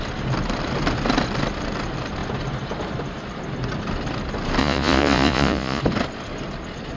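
Vehicle driving over desert sand, heard from inside the cabin: a steady engine and tyre rumble, with a louder rush of noise about four and a half seconds in.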